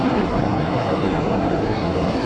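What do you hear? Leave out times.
Sea waves washing on the shore with wind buffeting the microphone, a steady rushing noise.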